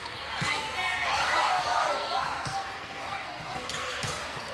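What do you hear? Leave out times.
Indoor volleyball rally: players and spectators calling out and cheering, with short high sneaker squeaks on the court floor and the sharp knocks of the ball being hit and bouncing.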